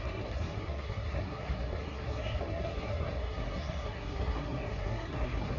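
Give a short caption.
Covered hopper cars of a long potash freight train rolling past, a steady rumble of steel wheels on the rails.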